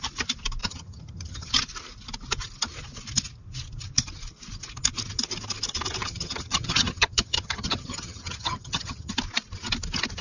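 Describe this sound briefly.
Hand tools clicking and tapping on metal in a long run of small, irregular clicks as the Allen bolts holding a high-pressure fuel pump are loosened.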